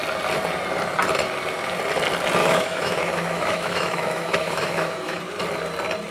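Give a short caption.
Electric hand mixer running steadily, its beaters working butter, sugar and egg into a muffin batter.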